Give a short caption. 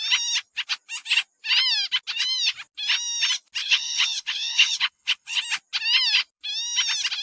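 Pied trillers (kapasan kemiri) calling noisily.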